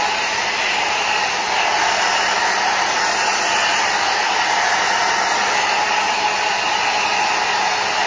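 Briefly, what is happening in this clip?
Handheld electric hair dryer running steadily, blowing on long wet hair, its level shifting slightly as it is moved around the head.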